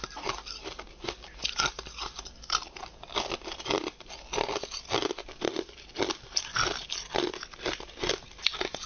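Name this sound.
ice chewing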